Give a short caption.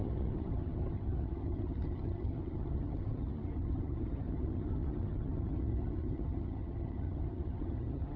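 Steady engine and road noise inside a moving car, picked up by a dashboard camera's microphone.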